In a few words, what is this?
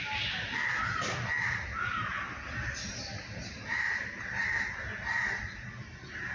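crow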